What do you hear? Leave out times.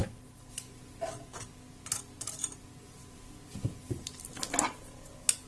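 Irregular light clicks, taps and scrapes of a small screwdriver against the plastic CPU fan and metal chassis of a Dell Vostro 3471 desktop as the fan is worked loose from its heatsink.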